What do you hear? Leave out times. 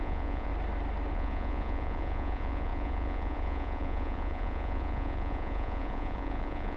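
Yanmar 6CZ turbocharged six-cylinder marine diesel idling steadily on its test run after servicing of the cylinder heads and fuel valves.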